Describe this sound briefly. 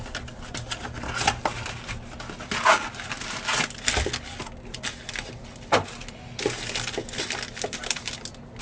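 Foil trading-card packs and the cardboard of a 2021 Panini Origins football box rustling and crinkling as the box is opened, the packs are spread out and one is torn open.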